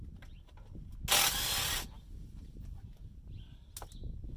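Cordless impact wrench run on a bolt in one short, loud burst of under a second, about a second in. A single sharp metal click follows near the end.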